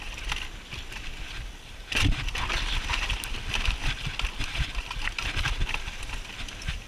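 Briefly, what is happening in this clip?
Bike riding over rough ground.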